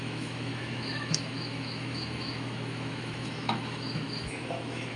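A cricket chirping in a steady rhythm, a few high chirps a second, over a low steady hum, with a few light clinks from a ladle against the serving bowl.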